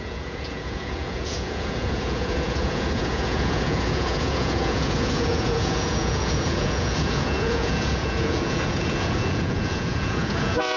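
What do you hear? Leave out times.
BNSF GE Dash 9-44CW locomotives leading a loaded rail train past a grade crossing.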